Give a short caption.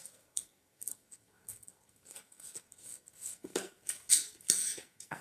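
Close-up eating sounds: chewing and slurping of spicy ramen, with forks and spoons clicking and scraping on plates.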